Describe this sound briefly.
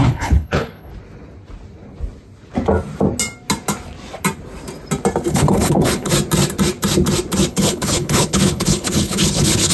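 Raw peeled potatoes grated by hand on a metal box grater into an enamel bowl: fast, even rasping strokes.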